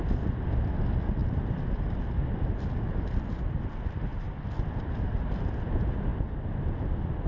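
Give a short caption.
Airflow of paraglider flight buffeting the camera microphone.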